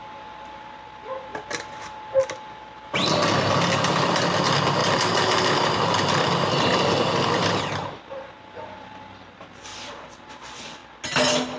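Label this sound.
food chopper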